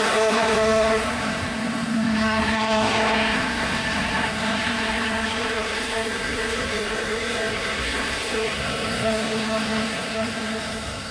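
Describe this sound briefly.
Brushless electric motor and rotor of a 700-size radio-controlled scale helicopter running with a steady, even whine.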